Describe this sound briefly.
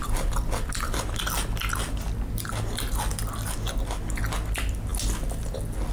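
Close-miked eating by hand: crisp crunching bites of fried snacks such as pakoras, with chewing and small wet mouth sounds, over a steady low hum.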